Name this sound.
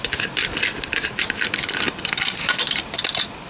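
hand tool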